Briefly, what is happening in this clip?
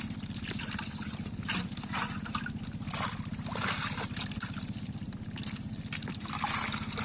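Pond water splashing and trickling as fish are picked by hand out of a drawn-in net in shallow water and dropped into plastic bowls, with a steady low hum underneath.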